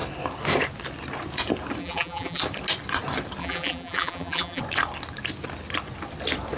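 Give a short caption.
Close-miked eating: crispy pork belly skin being bitten and chewed, with many short, sharp crunches.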